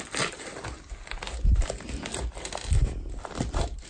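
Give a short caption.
Hands kneading, squeezing and stretching thick crunchy slime packed with foam beads: an irregular stream of crackles and crunches from the beads, with squishy pops and a few soft thuds.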